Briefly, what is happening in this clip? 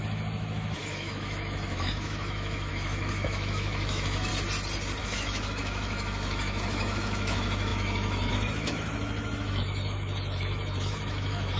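The diesel engine of a Komatsu D20P bulldozer runs steadily, its level shifting a few times.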